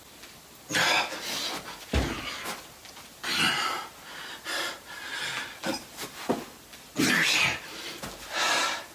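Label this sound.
breathing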